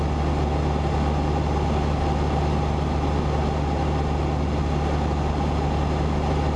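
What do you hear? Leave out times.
Cessna 172's piston engine and propeller droning steadily at constant power, with no change in pitch or level.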